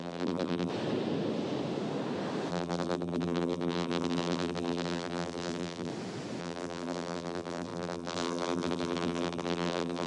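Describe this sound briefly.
Ocean surf breaking and washing up a sandy beach, swelling and easing, with wind buffeting the microphone.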